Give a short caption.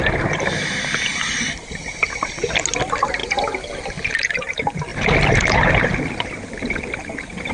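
Scuba regulator breathing heard underwater.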